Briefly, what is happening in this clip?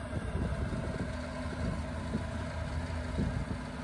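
Ford bucket truck engine running steadily to drive the Telsta SU36 aerial lift's hydraulics while the boom raises and extends the bucket.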